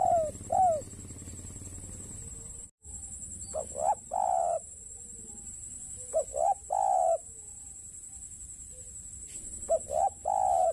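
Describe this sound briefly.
Spotted dove cooing.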